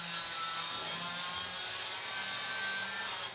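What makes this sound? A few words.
power tool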